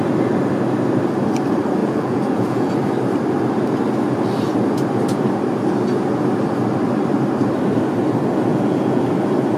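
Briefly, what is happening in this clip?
Airliner cabin noise in flight: the steady, even rush of the engines and airflow, with a few faint clicks.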